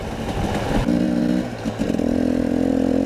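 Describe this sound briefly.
Dirt bike engine running while riding up a rocky trail.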